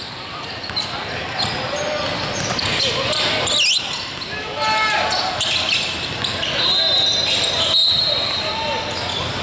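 Basketball game sounds in a gym: a ball bouncing on the hardwood floor, sneakers squeaking, and scattered shouts from players and spectators. A high steady tone lasts about a second and a half past the middle.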